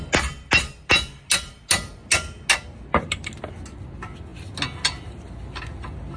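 Ratcheting wrench clicking in an even rhythm, about two or three clicks a second, getting quieter and stopping about three seconds in as it backs out a front brake caliper bracket bolt. Two faint metal clinks follow a little later.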